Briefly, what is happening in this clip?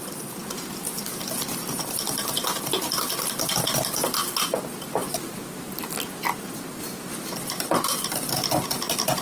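Food being handled in a kitchen: spells of light rustling and clicking.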